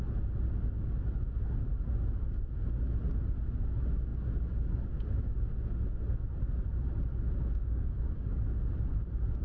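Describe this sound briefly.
Steady low rumble of road and engine noise from a car driving at motorway speed, heard from inside the car.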